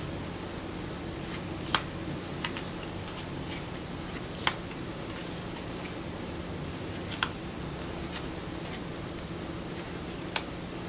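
Thin paper game cards from the Get a Grip deck being flipped over one at a time. There are five sharp card snaps about three seconds apart, with softer ticks between them, over a faint steady hum.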